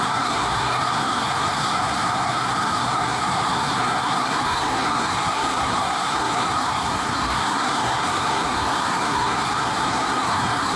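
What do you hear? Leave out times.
Portable generator's small single-cylinder engine running steadily at constant speed.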